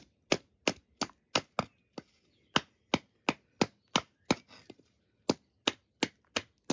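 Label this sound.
knife chopping wood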